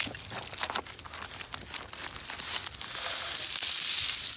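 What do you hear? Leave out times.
Footsteps crunching and rustling through dry scrub and brittle undergrowth.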